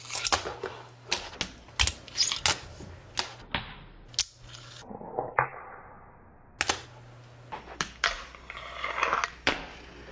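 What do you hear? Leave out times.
Fingerboard tricks on a granite ledge and a tabletop: repeated sharp clacks of the small board popping and landing, with short scrapes of the trucks and deck sliding along the stone edge.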